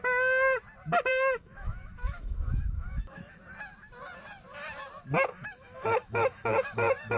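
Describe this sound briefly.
Canada geese honking: many short honks, one after another.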